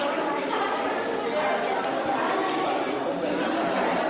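Overlapping, indistinct chatter of several voices, with no single voice standing out.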